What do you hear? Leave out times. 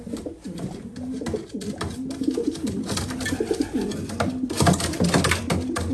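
Homing pigeon cock cooing at a hen just put in with him for pairing.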